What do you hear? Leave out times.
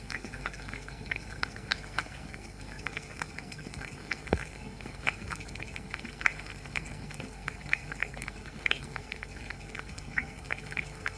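A thin stream of water running from a basin mixer tap into a ceramic wash basin, with many quick light clicks throughout as a cat laps at the water.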